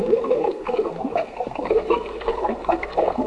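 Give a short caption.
Gurgling, swirling water sounds that rise and fall in waves, with a faint steady low hum underneath.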